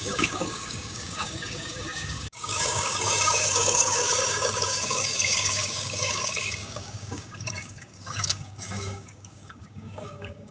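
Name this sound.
liquid pouring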